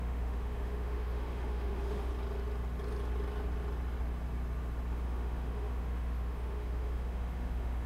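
Steady low hum and faint hiss of an open microphone with no one speaking: room and equipment background noise.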